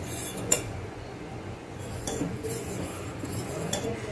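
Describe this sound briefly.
Stainless-steel ladle stirring milky vermicelli payasam in a stainless-steel pot, clinking against the pot several times.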